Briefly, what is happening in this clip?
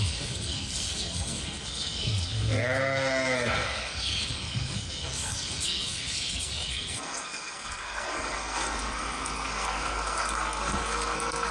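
Ewes bleating.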